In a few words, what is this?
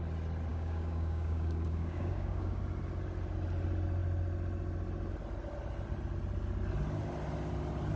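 boat engine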